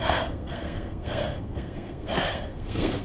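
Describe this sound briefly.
A woman breathing hard and fast in panic.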